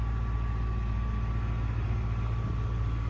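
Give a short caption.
Cummins QSB5.9 turbocharged inline-six diesel of a Tadano GR300XL-1 rough-terrain crane idling steadily.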